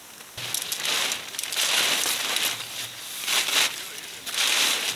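A tarp being handled and folded close to the microphone: loud crinkling rustles of the sheet that begin about half a second in and swell and fade several times.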